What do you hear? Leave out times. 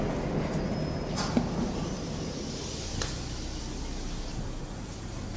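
A Moscow metro Rusich train running into the station and braking to a stop. Its rumble builds.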